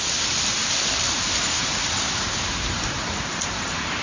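Steady rush of wind-driven rain and gusting wind through the tossing tree leaves, with a few faint ticks scattered through it.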